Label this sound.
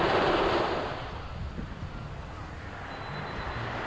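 ocean waves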